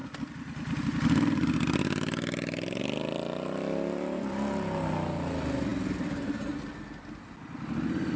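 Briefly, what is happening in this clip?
Honda Rebel 1100's parallel-twin engine through a Two Brothers slip-on exhaust.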